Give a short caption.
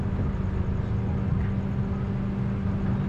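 Steady street traffic noise with a constant low motor hum and no distinct events.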